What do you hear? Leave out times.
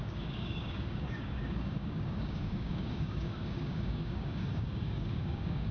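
Electric trams on the Alexandria Ramleh line.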